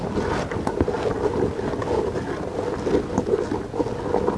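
Wind rumbling on the microphone, with a few light knocks of a wooden spoon stirring soy milk in a clay pot.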